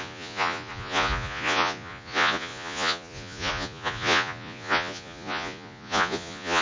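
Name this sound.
footsteps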